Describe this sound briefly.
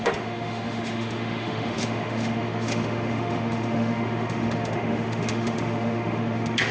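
MIG welder tack-welding the segments of a carbon-steel 90° duct elbow: a few short bursts of arc crackle.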